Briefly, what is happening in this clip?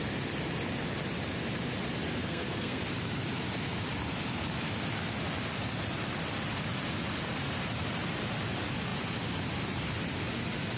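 White-water mountain stream and waterfall rushing over boulders: a loud, steady, unbroken rush of water.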